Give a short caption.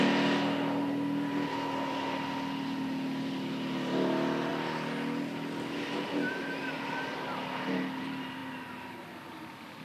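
Type 90 tank driving on a dirt course.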